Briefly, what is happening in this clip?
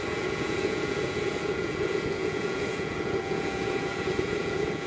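Small waste-oil stove made from a fire extinguisher, burning on forced air with a blue flame: a steady rushing burn with a steady whine of several tones over it. The clean blue flame is the sign of complete combustion.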